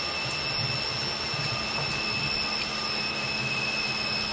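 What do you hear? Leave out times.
Steady roar of shipboard engineering-space machinery on a steam frigate underway, with a constant hum and thin steady whines.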